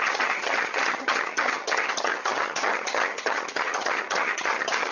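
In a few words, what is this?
audience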